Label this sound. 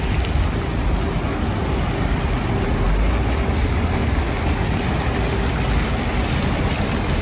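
fountain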